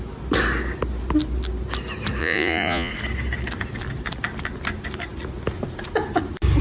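Irregular small wet clicks and smacks of a cat suckling and chewing on a person's finger, with a short pitched vocal sound about two seconds in. Near the end the clicking gives way to a steady low hum.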